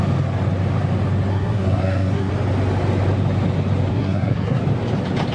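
Canal tour boat's engine running steadily with a low, even hum over a steady rushing noise, with a couple of faint clicks near the end.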